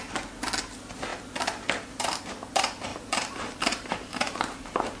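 Scissors snipping through a sheet of heat-transfer flex vinyl on its carrier, cutting around lettering in a run of short snips, about two a second.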